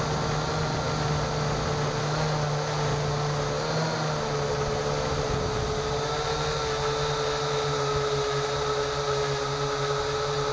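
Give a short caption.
Remote-controlled aircraft's motor and propeller running steadily, heard close from its onboard camera, a droning hum that wavers briefly in pitch a few times, with air rushing over the microphone.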